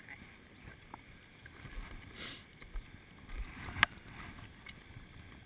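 Rustling and handling noise of clothing and climbing gear, with scattered small clicks and one sharp click about four seconds in.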